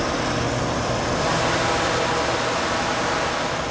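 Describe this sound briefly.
Blommer chocolate melting tank's 5 hp sweep agitator drive running: a steady motor-and-gear hum with a few held low tones, turning the scraper paddles inside the vessel.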